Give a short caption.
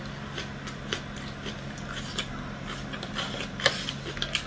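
Mouth sounds of someone eating dhido and chicken curry by hand close to the microphone: wet chewing and smacking with many short, irregular clicks, over a steady low hum.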